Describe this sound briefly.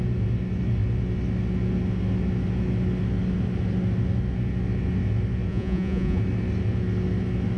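Boeing 767-300ER's twin turbofan engines at takeoff power, heard inside the cabin through liftoff and initial climb: a loud, steady rumble with a constant low drone.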